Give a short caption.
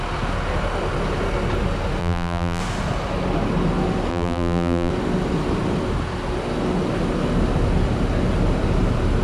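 Large diesel bus engines idling, a steady rumble.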